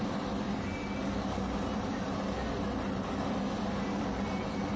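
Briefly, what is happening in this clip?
Gas hand torch flame burning with a steady rushing noise and a low hum underneath, heating a ring for soldering.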